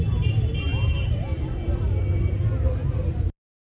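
Low, steady road and engine rumble heard inside a moving car, with a brief high tone about half a second in; the sound stops abruptly about three and a half seconds in.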